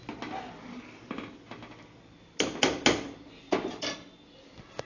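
Metal spoon stirring thick khichuri in a metal pot, knocking and clinking against the pot several times, with the loudest knocks clustered about two and a half to four seconds in.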